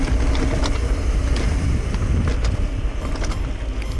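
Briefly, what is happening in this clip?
Wind rumbling on the camera microphone over the rattle of a Cannondale Trigger mountain bike riding fast down dry dirt singletrack, with sharp knocks as the bike hits bumps.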